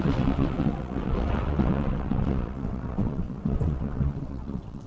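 Rolling thunder from a thunderstorm, a deep rumble that slowly fades away.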